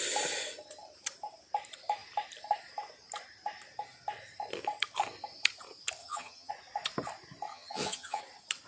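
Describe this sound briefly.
A person eating green oleaster fruit: chewing and mouth clicks.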